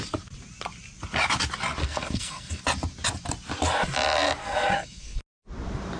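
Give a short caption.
Cardboard box flaps, a paper insert and foam packing being handled: a run of rustles, scrapes and light taps.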